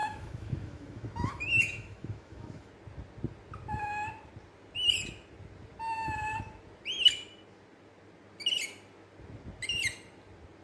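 Baby macaque giving about ten short, high-pitched coo calls, roughly one every second; some are held level and some slide upward. Faint rustling runs underneath.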